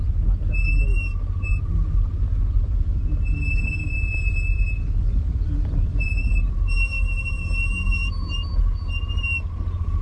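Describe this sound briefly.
Wind rumbling on the microphone.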